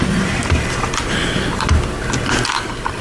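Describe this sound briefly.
Irregular small plastic clicks and taps as a replacement fuse is pushed into the fuse holder of a 24-volt ride-on toy battery, about ten in all.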